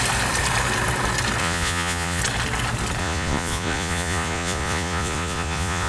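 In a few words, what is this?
frying egg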